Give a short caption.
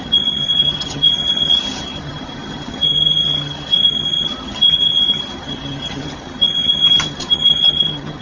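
Smoke alarm sounding the three-beep evacuation pattern.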